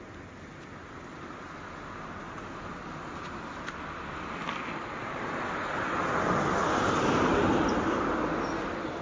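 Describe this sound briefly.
Cars passing on the adjacent road.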